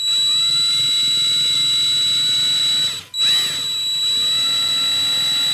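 Small electric drill turning a Vix bit to drill out the rivet post of a diecast toy car. It gives a steady high whine that spins up, cuts out briefly a little past halfway, then winds back up to speed.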